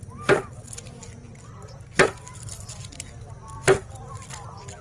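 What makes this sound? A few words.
threshing by hand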